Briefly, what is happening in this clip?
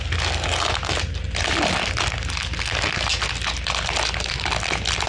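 Clear plastic shrink-wrap being peeled and torn off a stack of trading cards.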